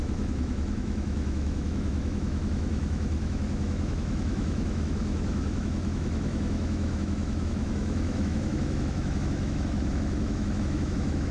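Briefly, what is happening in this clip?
Cessna 140A's small four-cylinder air-cooled engine and propeller running steadily at low power while the plane rolls out and taxis on grass.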